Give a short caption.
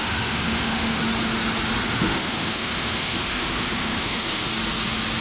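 Particle board sanding line running: wide-belt sanding machines and roller conveyors make a loud, steady industrial noise, a high hiss over a low hum.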